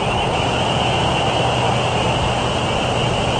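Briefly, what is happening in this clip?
Open-air country ambience.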